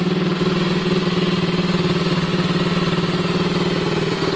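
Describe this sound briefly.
Honda Dax's 125cc Lifan single-cylinder four-stroke engine idling steadily through an aftermarket Kepspeed exhaust.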